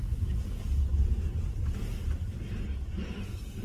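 Steady low rumble of a car's engine and tyres heard inside the cabin while driving on a dirt road.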